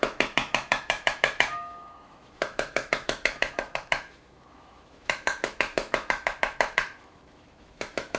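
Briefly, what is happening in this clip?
A metal utensil smacking the rind of a half pomegranate held over a glass bowl, knocking the seeds out.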